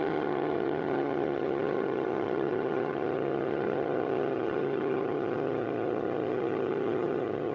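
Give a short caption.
Werden P-127 single-tone rotating warning siren, with a collapsed intake, winding down.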